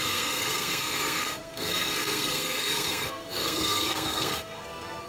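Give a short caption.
Mini lathe running with a steady motor hum, and a loud rasping scrape from something held against the spinning work. The scrape comes in four stretches with brief pauses between them.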